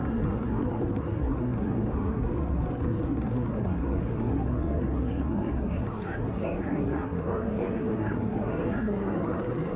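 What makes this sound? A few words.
car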